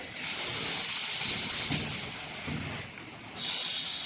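Automatic plastic vacuum forming and trimming line running, with a loud hiss that starts about half a second in, drops away briefly near the end and comes back. A few low thumps sound underneath.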